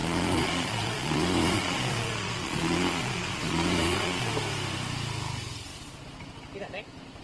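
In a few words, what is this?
scooter engine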